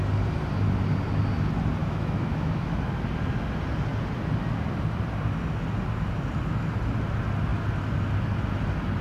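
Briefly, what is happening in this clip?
Airbus A319 jet engines at low taxi thrust as the airliner taxis after landing.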